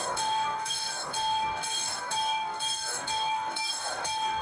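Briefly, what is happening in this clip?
Classic bell of an AŽD 71 level-crossing warning signal ringing in a quick, even pulse, sounding the warning that a train is due.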